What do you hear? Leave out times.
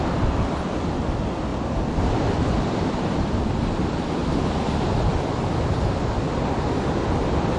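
Steady rush of sea surf and wind, with wind buffeting the microphone.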